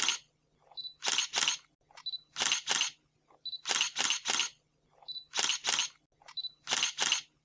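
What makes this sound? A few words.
camera shutter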